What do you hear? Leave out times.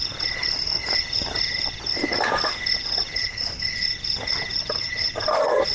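Steady chorus of night insects such as crickets, a fast pulsing chirp at several pitches.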